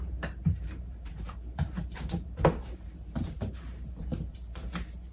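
Irregular clicks and knocks, as of hard parts being handled, over a steady low hum; the sharpest knocks come about half a second in and about two and a half seconds in.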